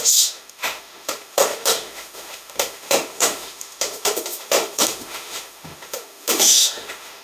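Red double-end bag being punched with bare fists: a quick, uneven run of slapping hits, about three a second, as the bag springs back on its cords between strikes.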